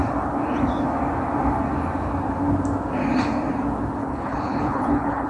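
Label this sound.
spoon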